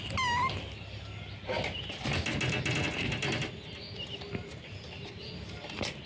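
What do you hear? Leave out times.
A kitten gives one short, high mew.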